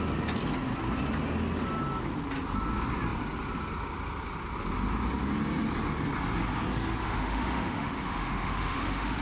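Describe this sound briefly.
Heavy diesel engines of two wheel loaders and a loaded dump truck running hard under load, straining to free the truck stuck in sand.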